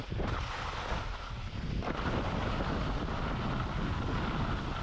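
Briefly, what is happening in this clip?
Wind buffeting an action camera's microphone while skiing downhill, with skis scraping and hissing over firm, chopped-up groomed snow.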